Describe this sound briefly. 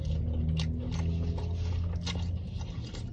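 Close-up eating sounds: soft chewing and biting of a mouthful of chicken and rice in gravy, with a few light clicks and scrapes of a plastic fork in a foam takeout container, over a steady low hum.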